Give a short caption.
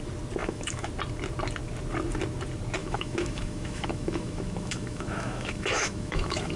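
Close-up eating sounds: chewing and biting through the chocolate shell of a Double Sea Salt Caramel Magnum ice cream bar.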